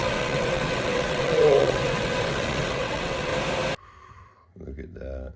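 Steady hiss of a small handheld torch flame with a faint hum under it, cutting off suddenly about three and a half seconds in; faint speech follows.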